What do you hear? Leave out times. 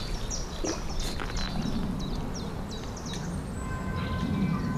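Small birds chirping over a steady low rumble of wind.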